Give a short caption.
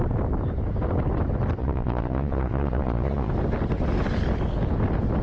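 Wind buffeting a GoPro Hero 8's microphone as a steady, heavy rumble, with a moving safari vehicle running underneath.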